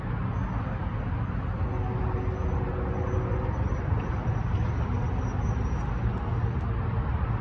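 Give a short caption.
Steady low rumble of road traffic and city background.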